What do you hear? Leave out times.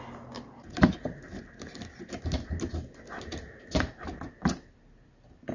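A tape-covered paper strip being worked by hand inside a sealed laptop fan housing to pick up trapped dust and fur: scattered small clicks, taps and rustling scrapes against the housing.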